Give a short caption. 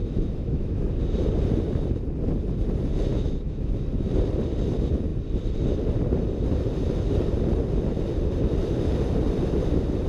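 Wind buffeting the microphone of a helmet camera on a motor scooter moving at road speed: a loud, steady low rush of wind noise.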